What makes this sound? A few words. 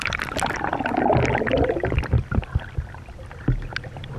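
water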